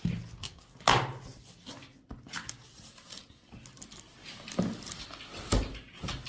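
Cardboard box and packaging being handled during an unboxing: irregular rustles, scrapes and a few dull knocks.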